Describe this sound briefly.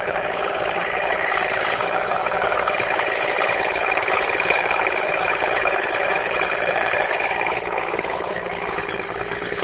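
A 1973 Chrysler 70 hp three-cylinder two-stroke outboard running steadily.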